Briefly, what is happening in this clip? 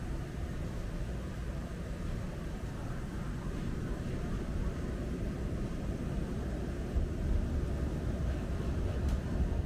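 A San Francisco Muni Metro light-rail car heard from inside as it runs along its tracks.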